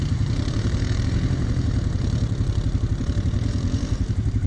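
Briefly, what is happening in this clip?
Honda Foreman 500 ATV engine running under way, its note rising and falling with the throttle, over a steady rush of trail noise.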